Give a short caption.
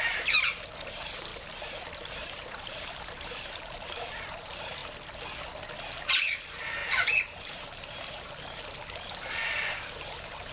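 Steady trickle of running water, with a few short, harsh calls from a yellow-collared macaw.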